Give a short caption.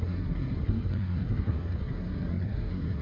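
Boat's outboard motor running steadily at low speed, a constant low hum.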